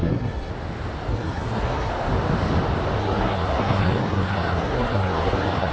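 Airbus A340-600's four Rolls-Royce Trent 500 jet engines running at taxi power as the airliner rolls along the taxiway, a steady jet rumble and hiss, with wind buffeting the microphone.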